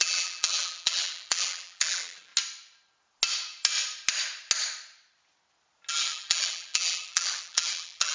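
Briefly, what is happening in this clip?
Hammer striking the bar of a cam bearing tool, driving an old camshaft bearing out of a Chevrolet Vortec 4.3 V6 block.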